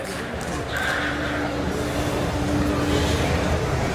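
Spectators shouting encouragement to posing bodybuilders, one voice holding a long drawn-out call, over a steady low rumble of the crowded hall.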